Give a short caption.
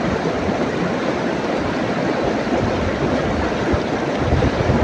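Shallow river current rushing over choppy riffles, a steady even noise.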